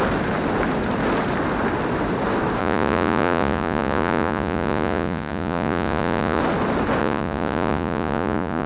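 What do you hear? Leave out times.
Loud, steady rush and rumble of wind buffeting a helmet-mounted action camera's microphone as a mountain bike rolls fast down a gravel fire road, mixed with the tyres' crunch on the gravel.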